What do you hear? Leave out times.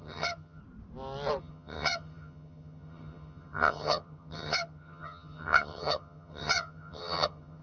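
Canada geese honking.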